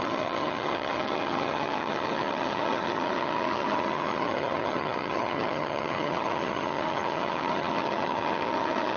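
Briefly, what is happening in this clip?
Sur-Ron X electric dirt bike riding on pavement: tyre, wind and drivetrain noise.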